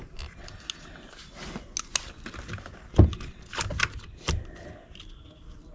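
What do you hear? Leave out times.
Metal hand tools clicking and clinking on a battery terminal as its bolt is tightened with an adjustable wrench and a driver.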